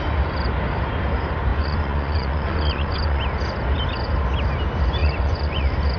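Three-unit Norfolk Southern diesel locomotive lash-up approaching slowly, its engines giving a steady, deep rumble.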